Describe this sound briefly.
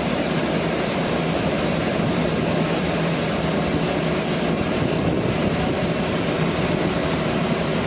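Corn combine harvester running steadily at work, its diesel engine and threshing machinery making a loud continuous drone.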